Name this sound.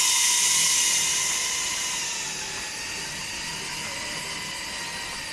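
drone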